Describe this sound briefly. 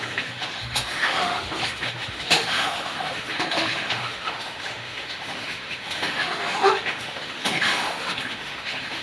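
Thick chicken curry gravy bubbling and sizzling in a kadai as it cooks down to thicken, with the spatula scraping and knocking against the pan now and then.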